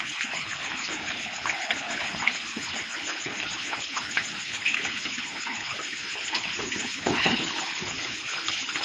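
Night ambience of light rain pattering, with scattered small drips and clicks over a steady, rapidly pulsing high insect trill.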